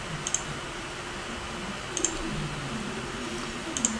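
Computer mouse clicking three times, about one and a half to two seconds apart, each click a quick double tick, over a steady faint hiss.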